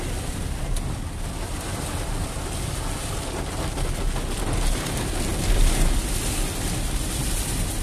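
Heavy rain on a moving car and the noise of its tyres on the flooded road, heard from inside the cabin as a steady rushing noise, with a brief low rumble about five and a half seconds in.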